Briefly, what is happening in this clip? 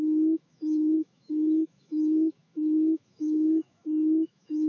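Barred buttonquail calling.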